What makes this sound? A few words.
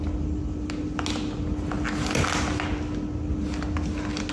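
rustling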